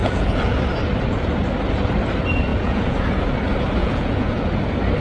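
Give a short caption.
Steady rushing water noise of a swimming pool as a swimmer sets off doing breaststroke.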